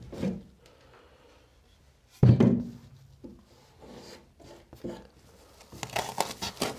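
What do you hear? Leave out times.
Heavy knocks of a hammer on pine wall boards, in quick groups of several blows, as a square section of the wall lining is knocked out.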